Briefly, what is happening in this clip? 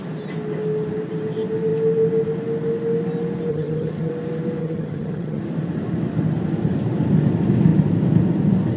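Boeing 777's engines and cabin noise heard from a seat over the wing.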